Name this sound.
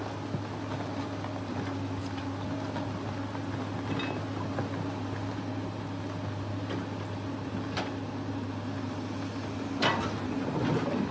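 machinery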